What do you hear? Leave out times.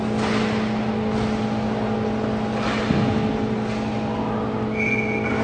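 Inline roller hockey play heard from behind the rink glass.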